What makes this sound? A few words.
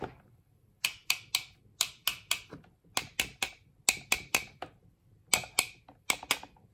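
screwdriver tapping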